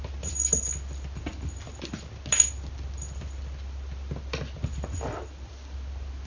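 A small kitten's paws scampering, pouncing and landing on a hardwood floor: light irregular taps and scrabbles, with one sharper tap about two and a half seconds in.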